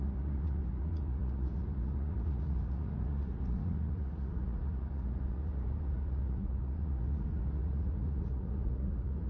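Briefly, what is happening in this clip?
Car driving along the road: a steady low engine drone with road noise, whose pitch shifts a few times as the engine speed changes.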